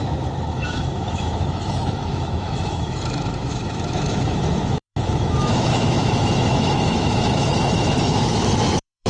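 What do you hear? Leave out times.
Kartar 4000 combine harvester running while it cuts and threshes standing wheat.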